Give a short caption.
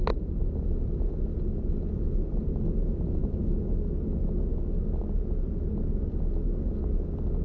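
Car driving along a road, heard from inside the cabin: a steady low rumble of engine and tyres.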